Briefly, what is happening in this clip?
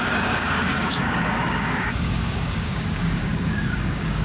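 Steady vehicle noise heard from inside a car's cabin.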